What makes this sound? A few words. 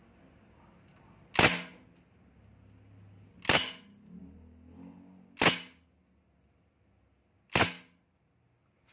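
air rifle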